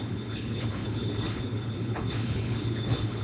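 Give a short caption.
Industrial machinery running with a steady low hum and a faint high whine, with scattered clicks and knocks.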